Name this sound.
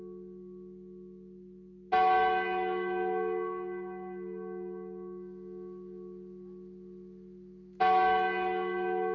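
bell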